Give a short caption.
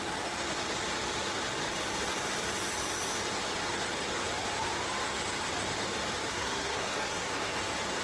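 Steady exhibition-hall background noise: machinery and ventilation running, with a faint hum.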